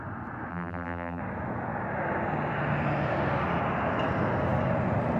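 A motor vehicle going past: a rushing noise with a low hum that swells over several seconds and then holds.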